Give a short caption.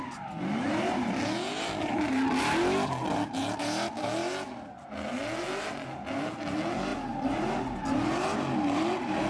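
A drifting car's engine revving hard, its pitch climbing and falling over and over as the car slides, over a steady loud squeal of tyres spinning and skidding on the tarmac.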